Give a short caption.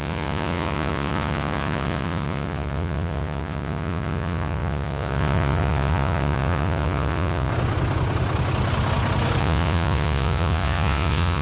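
Fendt Favorit 611 LSA tractor's diesel engine running steadily with a low pulsing beat.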